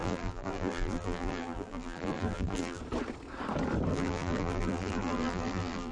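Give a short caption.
Electric mountain bike rolling over a dry, rocky dirt trail: tyre noise with frequent clicks and knocks as the bike rattles over the ground.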